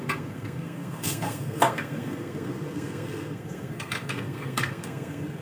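Plastic clicks and knocks of a ring light's clip being pushed into its holder and the ring fitted onto its mount: several short sharp clicks spread out, the strongest about one and a half seconds in, over a steady low hum.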